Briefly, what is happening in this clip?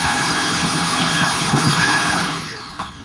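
Handheld vacuum cleaner running steadily.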